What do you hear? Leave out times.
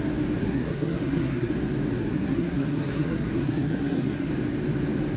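Steady machine hum from a stationary EMU3000 electric multiple unit's onboard equipment and rooftop air-conditioning units, with a low drone and a few constant tones and no change in pitch.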